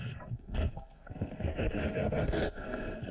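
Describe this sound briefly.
Scuba regulator heard underwater.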